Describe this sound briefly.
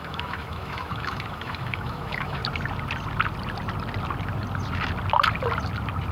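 Small waves lapping and sloshing close to the microphone over a steady low rumble.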